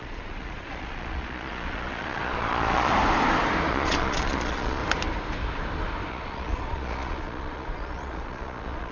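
A car passes close by. Its tyre and engine noise swells to a peak about two and a half seconds in and then fades away. A few sharp clicks follow just after the peak.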